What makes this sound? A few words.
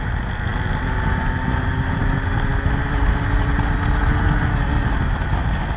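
motorcycle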